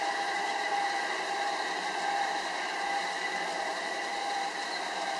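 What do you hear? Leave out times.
LGB garden-scale model train running on its track: a steady whir with a faint, even whine from the F7 locomotives' drives.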